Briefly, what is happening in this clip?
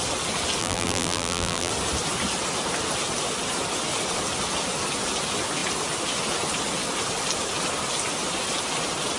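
Steady rain hissing throughout.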